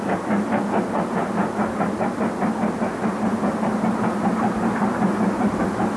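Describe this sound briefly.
Steam locomotive working a train.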